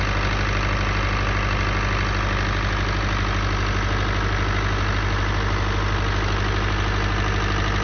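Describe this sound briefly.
Diesel engine of a 10 kW silent diesel generator set running steadily, a constant low drone with an even mechanical hum above it.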